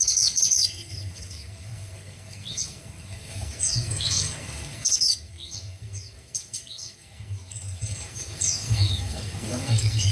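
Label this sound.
minivet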